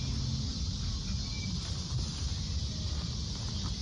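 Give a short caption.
Outdoor ambience: a steady high-pitched insect drone, like crickets or cicadas, over a low rumble.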